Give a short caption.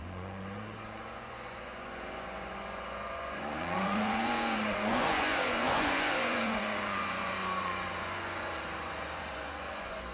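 A 2005 BMW 325ci's 2.5-litre inline-six is revved several times from idle, heard at the exhaust. There is a slow climb and fall.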